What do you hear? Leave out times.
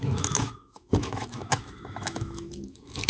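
Plastic shrink wrap on a cardboard trading-card box being slit with a folding pocketknife and peeled away, crinkling and tearing in irregular crackles.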